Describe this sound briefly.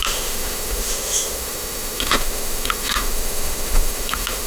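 Typing on a 40% mechanical keyboard with Gateron Yellow linear switches and PBT keycaps.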